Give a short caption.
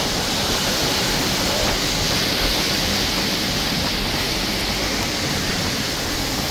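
Heavy rain falling in a steady, dense hiss that swells and eases a little now and then.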